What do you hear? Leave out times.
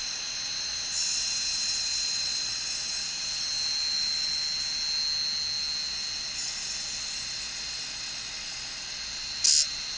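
Open hard drive's spindle motor spinning the platter with a steady high whine. Scattered short sharp clicks and a scratchy hiss are heard as a pen tip is pressed against the spinning platter.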